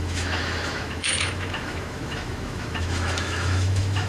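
Small metal furniture tacks clink together once, about a second in, with a brief high ring. Faint handling noise and a low steady hum lie underneath.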